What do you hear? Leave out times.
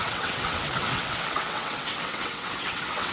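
Thunderstorm rain falling steadily, a dense even hiss of rain on surfaces.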